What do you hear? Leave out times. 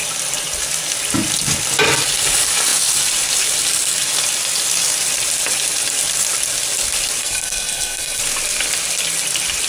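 A plastic spatula scraping and knocking against a frying pan as food is lifted out onto a plate, over a steady sizzle from the hot pan.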